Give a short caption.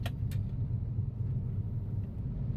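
Car driving along a road, heard from inside.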